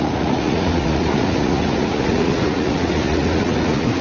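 A fast mountain river rushing through boulder-strewn rapids: a loud, steady roar of churning white water.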